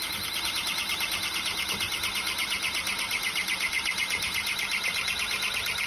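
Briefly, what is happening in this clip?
Battery-powered hydraulic cable cutter pumping with a fast, even pulsing as its blades close through a four-core 185 mm² armoured cable, with a couple of small clicks.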